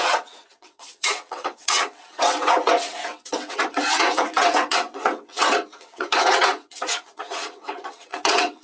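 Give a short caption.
Workshop handling noise: metal bar clamps clattering and being set onto glued boards, with wooden parts knocked and slid on the workbench.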